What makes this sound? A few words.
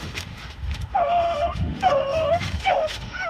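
beagle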